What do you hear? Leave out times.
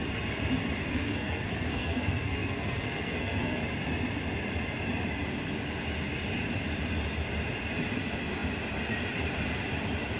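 Container freight train's wagons rolling past close by: a steady, loud rumble of steel wheels on rail with thin high ringing tones from the wheels and an occasional faint clack.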